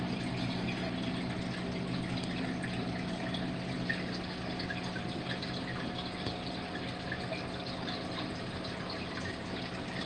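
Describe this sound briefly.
A 55-gallon aquarium's pump and water circulation running steadily: a low motor hum under continuous trickling, bubbling water.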